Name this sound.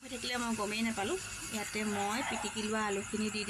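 frying food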